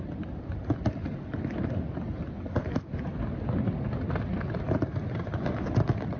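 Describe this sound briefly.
Aerial fireworks display: a dense, unbroken stream of crackling and popping with many sharp bangs over a low rumble of bursts.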